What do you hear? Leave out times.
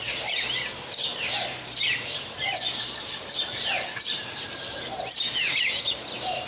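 Dawn chorus: many birds chirping and whistling at once.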